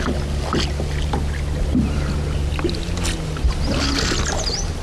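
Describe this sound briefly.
Electric trolling motor humming faintly and steadily.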